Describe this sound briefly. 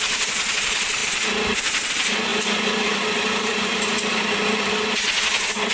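Air compressor running steadily with a constant hum, supplying a pneumatic stapler, with a few sharp clicks from the stapler.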